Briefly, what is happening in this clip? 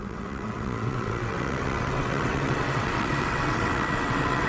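Designed sports-car engine sound built from Porsche Carrera engine and exhaust recordings, with reverb added.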